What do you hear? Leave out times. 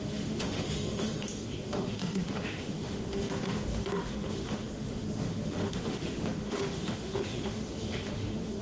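Small scattered clicks and rustles of wires being handled and worked out of the screw terminals of a 3D-printer mainboard, over a steady low hum.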